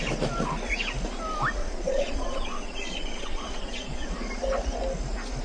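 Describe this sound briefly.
Evening bush chorus at a waterhole: a steady high insect trill under many short chirps, clicks and brief falling calls from small animals.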